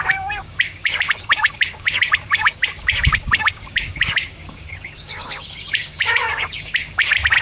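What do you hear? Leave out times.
Common quail calling over and over, many short calls in quick series with brief lulls, over a faint steady low hum.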